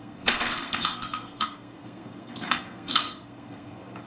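Plastic rattle toy on a baby activity seat being shaken in short, sharp clattering bursts, about seven in all.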